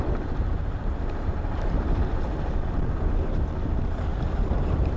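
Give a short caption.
Strong wind buffeting the action camera's microphone: a loud, steady, gusty rumble with no let-up.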